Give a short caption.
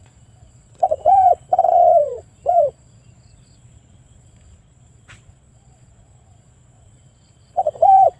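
Spotted dove (tekukur) cooing: repeated phrases of three or four notes, the longest one falling in pitch.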